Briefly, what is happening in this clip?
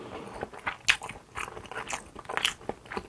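Close-miked eating sounds: a person biting into and chewing a block of Spam coated in spicy mayo sauce, with many short mouth clicks throughout and a few louder spells of chewing.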